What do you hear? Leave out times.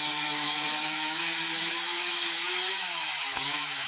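STIHL MS 382 two-stroke chainsaw sawing through a thick tree limb. The engine's pitch sags as the chain bites into the wood, and several times it drops right off and climbs again as the throttle is let go and squeezed.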